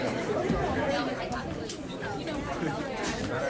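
Several people chatting at once, the overlapping voices of students talking among themselves in a classroom after a lecture, with a couple of short knocks.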